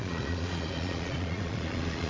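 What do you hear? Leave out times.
A CSX GE ES44AH diesel locomotive, the train's mid-train helper, passes close by.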